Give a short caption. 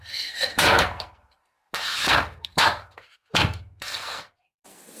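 Anar flower-pot fountain fireworks hissing as they spray sparks, with many bijli bomb firecrackers going off in sharp bangs.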